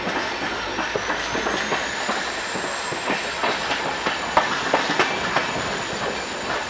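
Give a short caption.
Train running along the track: a steady rumble with irregular clicks of wheels passing over rail joints.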